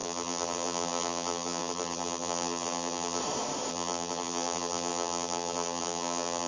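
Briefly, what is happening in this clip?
3D-printed model gas turbine jet engine running steadily: a loud, even rushing with a steady high whine over it.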